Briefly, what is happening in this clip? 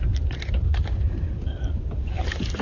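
Water moving around an inflatable kayak, with a steady low rumble of wind on the microphone and scattered small clicks and knocks of fishing gear.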